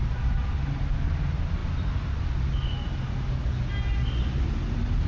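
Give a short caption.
Steady low rumble of street traffic.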